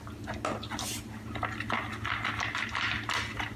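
A dog eating from a plastic bowl: a run of irregular chewing and crunching clicks, with the food knocking against the bowl.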